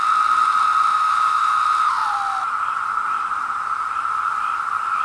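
Chorus of male periodical cicadas singing in a steady, loud drone. About one and a half seconds in, one nearby cicada's call ends with a falling slur in pitch, while the chorus carries on.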